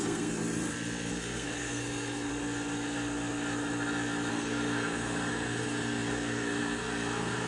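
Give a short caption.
Yellow Jacket refrigeration vacuum pump switching on and running steadily, pulling a vacuum on an old pressure canner to seal the mason jars inside.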